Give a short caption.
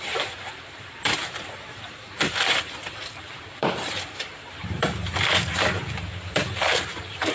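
Machete chopping through a banana trunk laid on a board.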